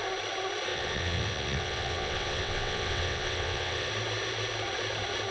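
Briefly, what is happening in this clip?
Steady underwater rushing noise of a large pool, with a constant low hum beneath it. Three short low tones swell up and fall away.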